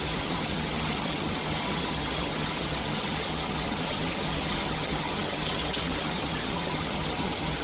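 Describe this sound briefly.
Steady low background hum with hiss, unchanging throughout, with a few faint soft taps as a plastic set square is handled on a silicone mat.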